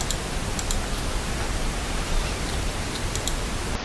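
A few scattered computer mouse clicks over steady low background noise.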